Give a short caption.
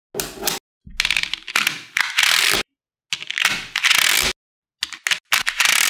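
Small magnetic balls clicking and clattering against one another as they are handled and snapped together: a run of sharp clicks.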